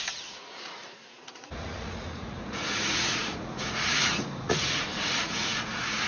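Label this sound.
power tool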